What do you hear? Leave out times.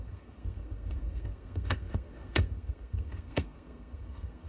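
A few faint ticks.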